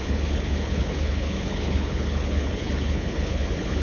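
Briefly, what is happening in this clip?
Steady low rumble heard inside a Sydney Trains K set double-deck electric train carriage running at speed, with no break or change.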